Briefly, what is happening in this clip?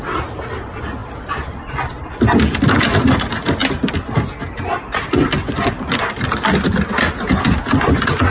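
Two German shepherds playing on decking.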